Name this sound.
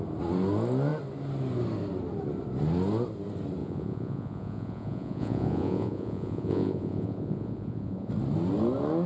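motorcycle engine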